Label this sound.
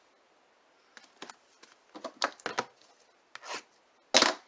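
plastic wrapper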